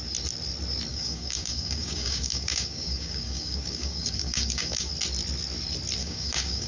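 Wood campfire crackling with scattered sharp pops, a cluster of louder ones about halfway through, over a low rumble. Crickets chirp in a steady high trill in the background.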